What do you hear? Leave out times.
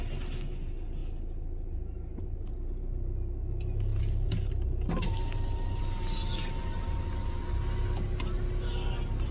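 Steady low rumble of a car heard from inside its cabin, with a few short knocks and clicks.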